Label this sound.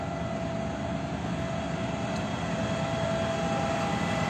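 tanker truck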